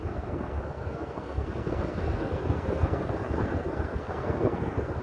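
Steady rumble of a moving car's engine and tyres on a wet road surface, with wind noise on the microphone.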